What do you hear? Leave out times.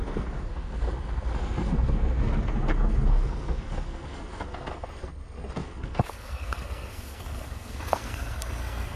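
Daihatsu Hijet mini truck driving loaded with firewood, its small engine running with a steady low rumble.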